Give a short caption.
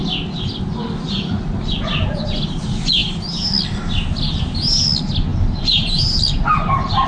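Small birds chirping and singing, with many short, quick chirps repeated densely throughout and a few lower whistled phrases.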